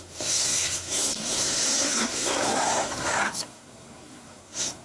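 Rustling and scraping of things being handled close by, with a sharp click partway through the first few seconds, then it goes quieter.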